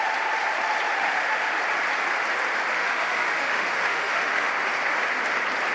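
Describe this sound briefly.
Large crowd applauding and cheering.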